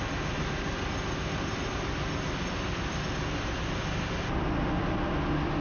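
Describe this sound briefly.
Steady, loud din of a ship's engine room: machinery running continuously with a low hum under a broad hiss.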